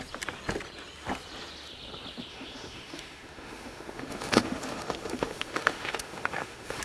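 Mountain bike ridden slowly over a dirt trail through tight switchbacks: tyres crunching over soil and roots, with uneven clicks and knocks from the bike. The loudest knock comes about four and a half seconds in.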